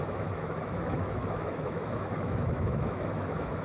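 Steady low hiss of background noise, with no distinct strokes or knocks.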